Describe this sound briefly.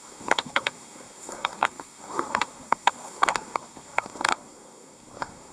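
Footsteps through dry, woody scrub: irregular cracking and snapping of twigs and brittle brush underfoot at a walking pace.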